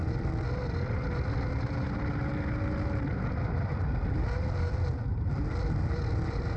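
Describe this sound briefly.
Dirt-track race car engine heard from inside the car, running hard at high revs.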